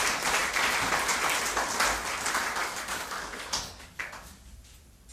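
Audience applauding: dense clapping that dies away about four seconds in.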